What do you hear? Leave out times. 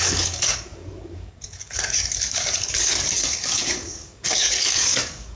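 Aluminium foil crinkling in several short bursts as it is peeled off a roast beef and crumpled away.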